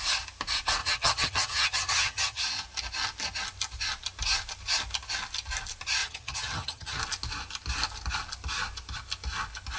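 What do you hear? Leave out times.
Fingertips rubbing dried masking fluid off cold-pressed watercolor paper: a continuous dry, scratchy rubbing made of many quick strokes.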